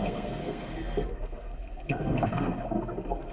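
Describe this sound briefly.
Underwater sound heard through a camera housing: low, rumbling water and bubble noise in surges.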